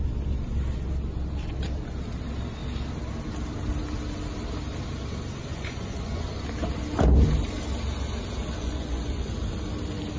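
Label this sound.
car door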